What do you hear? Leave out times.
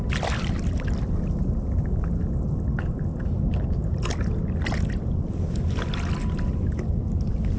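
Steady low rumble of wind and shallow bay water around a wading angler, with a few short, sharp sounds scattered through it.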